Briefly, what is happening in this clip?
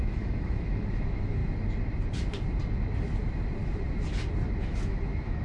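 Lastochka (Siemens Desiro RUS) electric train running between stations, heard from inside the carriage: a steady low rumble of wheels and running gear with a thin steady high whine.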